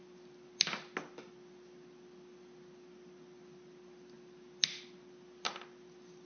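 Pliers snapping through the plastic insulation of an extension cord's conductors to strip them. There is a sharp snap about half a second in, with two smaller clicks right after it, then two more snaps nearly a second apart later on.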